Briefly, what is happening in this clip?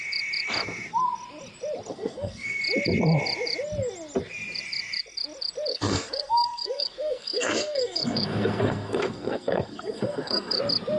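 Night-time chorus of wild animals: a fast, evenly pulsed high insect trill that stops and starts, longer buzzing insect calls, and many short, low, rising-and-falling animal calls. A few sharp knocks and clatter come from a cup and bottle being handled close by.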